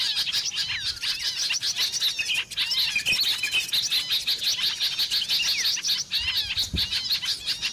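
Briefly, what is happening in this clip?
Dense, continuous chorus of many small songbirds chirping and twittering over one another, a bird-lure recording that mixes bulbul and flycatcher calls. A few dull low thumps sound now and then.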